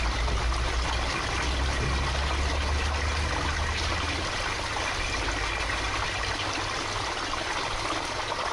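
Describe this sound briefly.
Small stream running and trickling steadily.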